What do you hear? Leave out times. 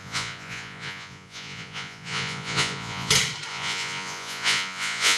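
Dense, irregular mechanical clicking and clattering, as from metal tools or parts being worked.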